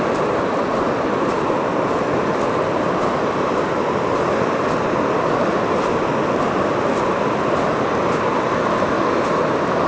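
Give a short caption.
Ocean surf and wind on an open beach, a steady, even rushing noise with no breaks or single wave crashes.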